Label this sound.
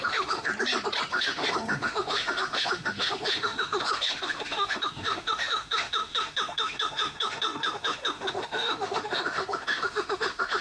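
chukar partridge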